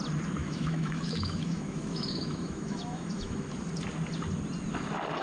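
Open-air background with birds chirping and calling, and a short rush of noise, like moving water, about five seconds in.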